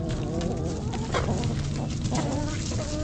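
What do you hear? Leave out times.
Hens clucking as they forage and peck at food on the ground.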